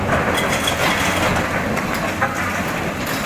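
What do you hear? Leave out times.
Diesel engines of several tracked hydraulic excavators running steadily while they demolish concrete buildings, with repeated crunching and clattering of breaking masonry and falling rubble.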